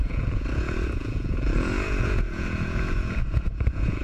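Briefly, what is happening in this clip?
Dirt bike engine revving up and down over and over while it is ridden hard over rough trail. Knocks and rattles come from the bike over the bumps.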